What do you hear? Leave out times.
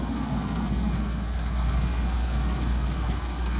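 Heavy diesel construction machinery running steadily.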